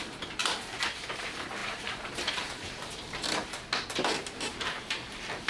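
Sheets of paper rustling and being shuffled on a tabletop, with irregular small clicks and knocks.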